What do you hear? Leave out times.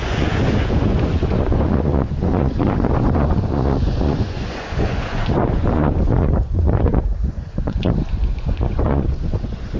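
Wind buffeting the microphone over surf washing against the jetty's rock blocks, a loud, continuous rush heaviest in the low end that swells and eases.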